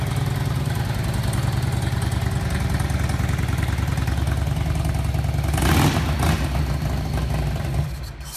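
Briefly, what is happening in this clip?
Harley-Davidson V-twin motorcycle engine idling with a steady, uneven low pulse.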